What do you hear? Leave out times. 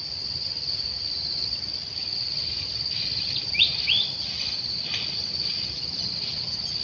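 Steady, faint high-pitched insect drone, crickets or cicadas.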